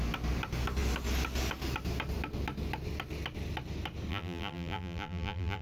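A wood-carving chisel driven into a wooden board by light hammer blows, a steady run of sharp taps about four a second, chipping out the wood.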